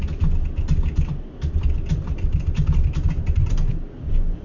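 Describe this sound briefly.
Typing on a computer keyboard.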